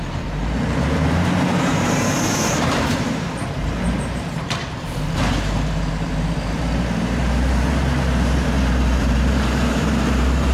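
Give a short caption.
Cummins L10G natural-gas engine of a WhiteGMC rail-arm Amrep garbage truck, revving up and dropping back again and again.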